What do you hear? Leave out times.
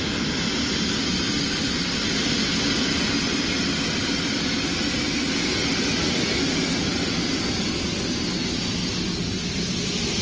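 Steam locomotive venting steam.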